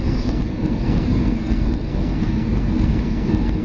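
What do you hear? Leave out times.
Cabin noise of an Airbus A320 on final approach, heard from a window seat beside the engine: a steady low rumble of engines and airflow.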